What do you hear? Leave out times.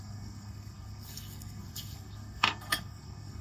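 Crickets chirping faintly in the background.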